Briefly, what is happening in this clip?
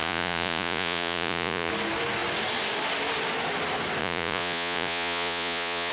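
Many demolition derby cars' engines running and revving together, a dense, continuous din of overlapping engine notes rising and falling as the drivers rev and push against each other.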